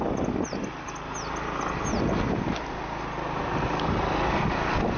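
Small motorcycle running along a dirt track, its engine mixed with wind and road noise. A quick series of high chirps sounds over it in the first two and a half seconds.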